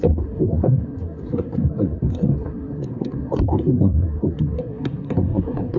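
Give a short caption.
Water slapping and sloshing against a fishing kayak's hull in an irregular run of low thumps.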